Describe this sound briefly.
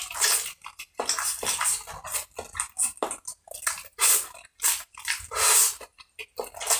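A person slurping and chewing black bean sauce noodles close to the microphone: quick wet slurps and mouth noises in rapid irregular bursts.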